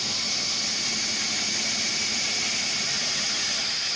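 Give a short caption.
Steel wire drawing machine running, drawing bright wire.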